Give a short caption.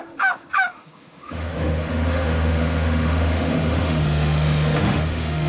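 Turkeys gobbling briefly.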